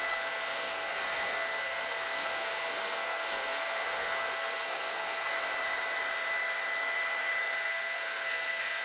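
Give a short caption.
Handheld hair dryer running steadily, a rush of air with a steady whine on top, blowing hot air onto a vinyl sticker on a motorcycle fairing to soften its adhesive for peeling.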